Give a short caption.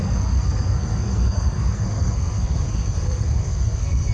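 Steady, high-pitched chorus of insects over a low rumble.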